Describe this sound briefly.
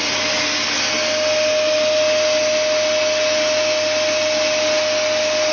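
Steady whirring of an electric motor and fan.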